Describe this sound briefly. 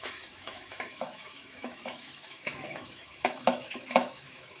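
A wooden spatula scrapes and knocks against a ceramic plate and the pan's rim as chopped onions are pushed into hot coconut oil, which sizzles steadily underneath.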